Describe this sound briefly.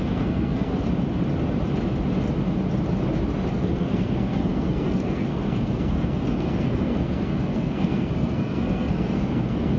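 Steady interior running noise of an E3-series Shinkansen at speed, heard inside the passenger cabin: an even low rumble of wheels and air.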